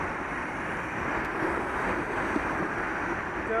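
Steady wind rush over a bicycle-mounted camera's microphone while riding, mixed with road traffic noise; it starts abruptly. A man's voice begins speaking near the end.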